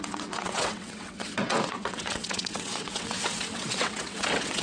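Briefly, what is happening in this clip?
Plastic mailer envelope and bubble wrap crinkling and rustling in quick, irregular crackles as the packing is cut with scissors, torn open and handled. A faint steady low hum runs underneath.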